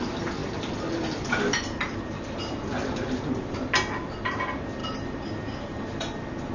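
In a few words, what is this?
dishes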